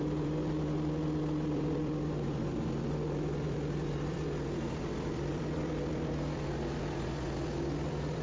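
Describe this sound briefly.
Hud-son portable bandsaw mill's gasoline engine running steadily as the band blade saws a hemlock log.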